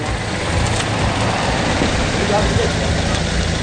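A small hatchback car's engine running as the car pulls away, with voices around it.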